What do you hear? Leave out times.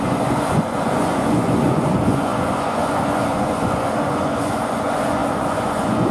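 New Holland CR10.90 twin-rotor combine harvester running under load while harvesting barley.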